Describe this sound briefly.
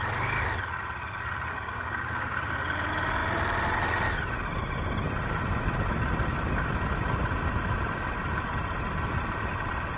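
Honda Varadero XL1000's V-twin engine running steadily while riding, heard from a bike-mounted microphone along with wind and road noise.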